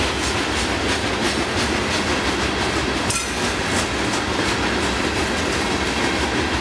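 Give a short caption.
Freight train hopper cars rolling slowly past, steel wheels clacking over the rail with a steady, loud rumble.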